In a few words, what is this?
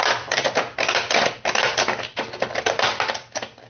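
scissors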